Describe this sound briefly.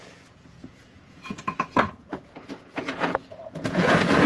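Heavy house batteries being lifted out of a plywood battery box: scattered knocks and clunks of the battery cases against the wood.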